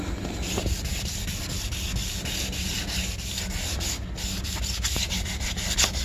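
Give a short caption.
Hand wet-sanding of sprayed clear coat on a car's painted bumper with fine 2000-grit paper on a sanding block: rapid back-and-forth rubbing strokes.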